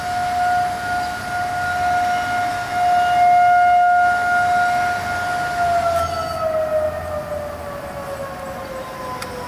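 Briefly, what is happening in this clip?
Distant outdoor tornado warning siren holding one steady tone that swells louder and fades.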